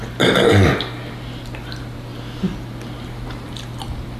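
A short throat-clearing sound about half a second in. After it come faint chewing and a few small clicks of eating, over a steady low hum.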